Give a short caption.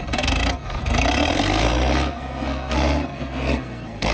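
Diesel tractor engines running hard under load, the revs rising and falling several times, as two tractors coupled back to back by a steel bar pull against each other.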